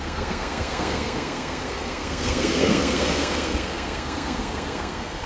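Small sea waves washing onto a pebble and rock beach, a steady surf hiss that swells for about a second near the middle. A low wind rumble on the microphone runs underneath.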